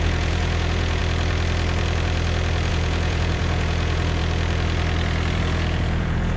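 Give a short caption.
Diesel engine of a Thermo King SLX-200 trailer refrigeration unit running steadily at idle just after starting.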